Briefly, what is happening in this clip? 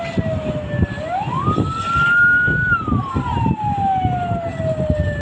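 Emergency vehicle siren wailing over a loud rushing noise, two slow cycles that each rise quickly and fall slowly.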